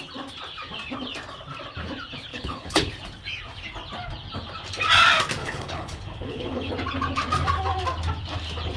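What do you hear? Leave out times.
Chickens clucking in a poultry yard.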